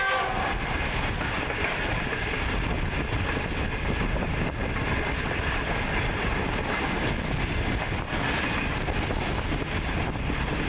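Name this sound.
train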